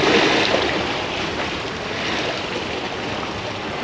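Tidal water washing and lapping at the edge of a very high tide, with wind on the microphone; the wash swells louder in the first second, then settles.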